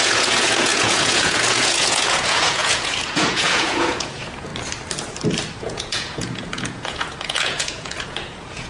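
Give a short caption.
Paper and thin plastic wrapping crinkling as a packet of rubber gloves is opened and handled.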